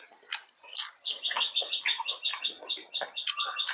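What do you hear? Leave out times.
Close-up eating sounds: wet chewing, lip smacks and fingers squishing rice as a man eats rice and fish by hand.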